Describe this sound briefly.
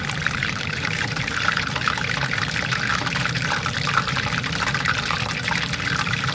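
Chicken wings deep-frying in hot oil.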